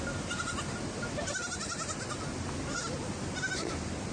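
Goats bleating, about four short, wavering calls spread through a few seconds.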